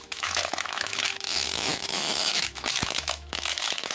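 Thin plastic wrapper being torn and peeled off a toy capsule ball by hand, crinkling and crackling with many small snaps.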